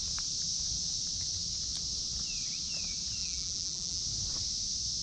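Chorus of Brood X periodical cicadas: a steady, high, unbroken drone. A few short falling chirps and faint ticks sound over it.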